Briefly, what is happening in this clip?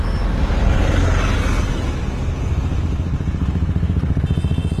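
A motor vehicle's engine going past, with a fast low pulsing.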